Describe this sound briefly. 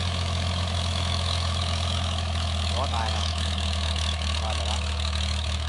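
Diesel engines of a Kubota DC70 combine harvester and a small tracked rice-hauling tractor running steadily.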